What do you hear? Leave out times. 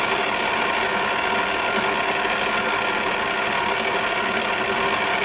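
Metal lathe with a VFD-driven motor running steadily under a parting tool cutting a tee-bolt blank held in a collet chuck, with a steady high whine over the machine noise.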